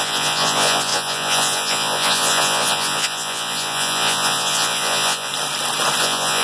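Beaten eggs sizzling steadily in hot oil in a heavy-bottomed kadai on high flame, with a wooden spatula stirring and scrambling them and now and then a light scrape against the pan.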